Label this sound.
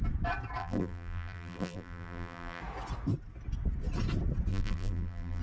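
machinery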